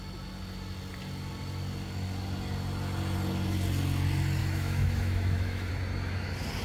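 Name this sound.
vehicle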